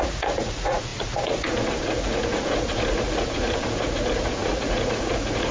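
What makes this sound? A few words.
sewing machine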